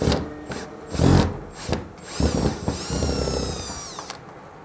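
Garbage truck stopping to collect: a series of heavy thumps and clanks, then a high mechanical whine that rises and falls in pitch for about two seconds and cuts off sharply.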